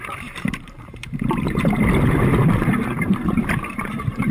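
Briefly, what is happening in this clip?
Scuba diver breathing underwater through a regulator.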